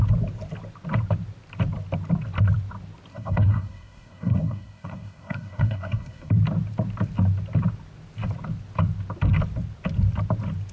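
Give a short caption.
Small waves lapping and slapping against a kayak hull.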